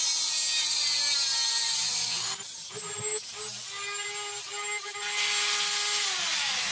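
Dremel 3000 rotary tool with a reinforced abrasive cutting wheel cutting through a sheet-metal duct flange: a high motor whine over the gritty screech of the wheel on the metal. It gets quieter about two seconds in, and near the end the whine falls in pitch as the tool spins down.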